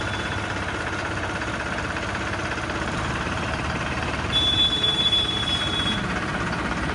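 New Holland 3630 TX tractor's three-cylinder diesel engine idling steadily. A high steady tone sounds for about a second and a half, nearly four and a half seconds in.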